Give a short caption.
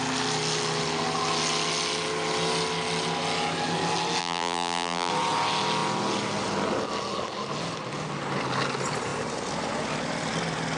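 Race-car engines, several at once, run hard as a field of old stock cars laps an oval track. The overlapping engine notes keep rising and falling as the cars accelerate, lift and pass.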